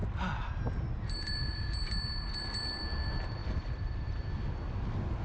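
Bicycle bell rung three times in quick succession, about half a second apart, its ring lingering for a few seconds after the last strike, over a steady low wind rumble on the microphone.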